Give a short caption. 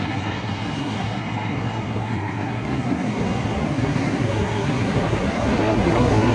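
Road traffic: a steady hum of passing cars and engines.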